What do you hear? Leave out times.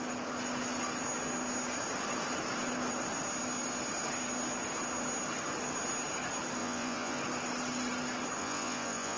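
250-bar high-pressure water jet blasting boiler tubes.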